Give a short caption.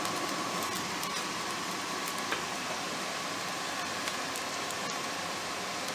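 Whole feed corn burning in a blacksmith's coal forge.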